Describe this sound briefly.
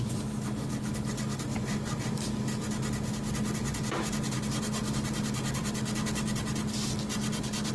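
Wax crayon rubbing back and forth on paper as an area is coloured in, a continuous scratchy sound of quick strokes. A few sharp clicks come through it, over a steady low hum.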